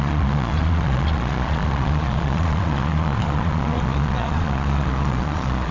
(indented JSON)
{
  "title": "Heemraadssingel, Rotterdam, Netherlands - Birds at Heemraadssingel",
  "date": "2022-01-18 14:00:00",
  "description": "A very active group of different types of birds. It is also possible to listen to passersby walking on the wet gravel.",
  "latitude": "51.91",
  "longitude": "4.46",
  "altitude": "3",
  "timezone": "Europe/Amsterdam"
}